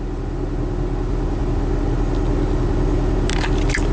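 Steady low hum of a car's running engine heard inside the cabin, with two short clicks near the end.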